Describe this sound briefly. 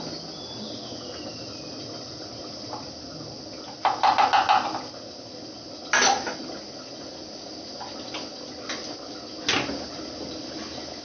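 Metal kitchenware clinking and knocking.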